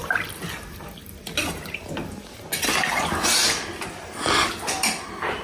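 Watery rice and chicken masala sloshing and splashing as a spoon stirs it in a pressure cooker, in irregular swishes, with one sharp knock just before four and a half seconds in.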